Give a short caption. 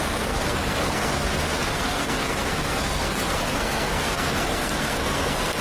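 Steady rain falling.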